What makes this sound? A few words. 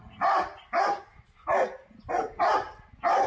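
dog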